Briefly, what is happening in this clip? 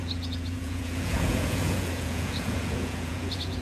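Plastic trimmer line and the trimmer's line spool being handled.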